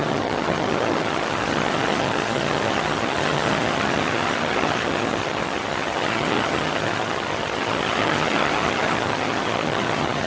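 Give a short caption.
Strong wind blowing across a choppy lake, with waves washing against the shore.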